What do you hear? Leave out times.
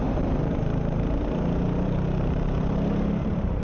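Honda 390cc four-stroke kart engine running at racing speed, heard from the driver's seat.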